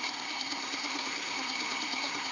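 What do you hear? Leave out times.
Small electric motor of a watchmaker's lathe running steadily with a fast, fine rhythm.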